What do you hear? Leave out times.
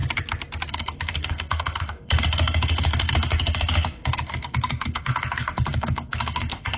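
Royal Kludge RK61 mechanical keyboard with PBT Cherry-profile keycaps being typed on, in bursts of rapid keystrokes separated by short pauses.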